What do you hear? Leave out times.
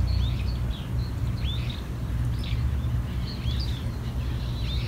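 Small birds chirping on and off throughout over a steady low outdoor rumble.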